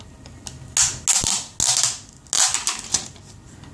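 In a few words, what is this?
plastic film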